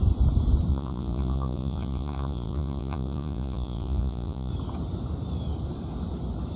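Outdoor ambience: a low rumble on the microphone, strongest in the first second, over faint high chirps repeating about once a second.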